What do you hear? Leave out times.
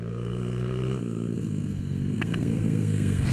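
A single-cylinder four-stroke 140cc pit bike engine (IMR 140cc XL) revving as the bike rides up and passes close by, getting steadily louder.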